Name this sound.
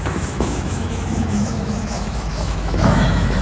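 chalkboard eraser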